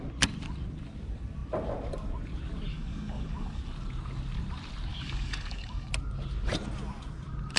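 Water trickling and sloshing around a kayak, with several sharp clicks or knocks, two close together near the end.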